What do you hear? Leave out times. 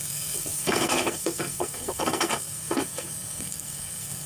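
Chopped onions and green chillies sizzling in oil in a nonstick pan, with a wooden spatula scraping and stirring them in short strokes.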